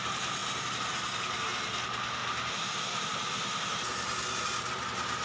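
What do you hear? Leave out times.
A large vertical band saw running steadily while a short hardwood log is pushed through the blade and sawn into slabs.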